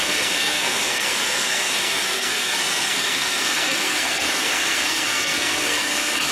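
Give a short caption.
iRobot Roomba 605 robot vacuum running steadily in Spot cleaning mode on a hard floor: an even rushing noise from its vacuum fan and brushes, with several steady high whines on top.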